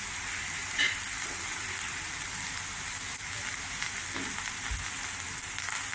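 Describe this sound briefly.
Ghee sizzling steadily under a chicken keema stuffed paratha shallow-frying on a flat tawa, a steady hiss with a couple of faint pops.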